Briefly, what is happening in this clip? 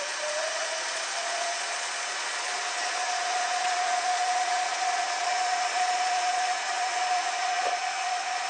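Rustling of the plastic storage bag.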